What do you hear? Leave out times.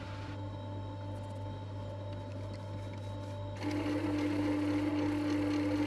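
Wood lathe motor running with a steady hum while sandpaper rubs against the spinning epoxy resin bowl in wet sanding.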